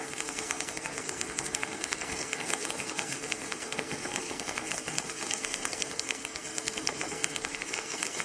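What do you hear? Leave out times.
Stick-welding arc of a nickel-55 (ENiFe-CI) cast iron electrode crackling steadily as one continuous bead is run across a cast iron exhaust manifold.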